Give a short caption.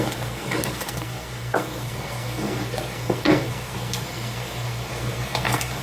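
A spatula stirring thick spaghetti sauce in a nonstick pan: wet squishing with irregular scrapes and knocks against the pan.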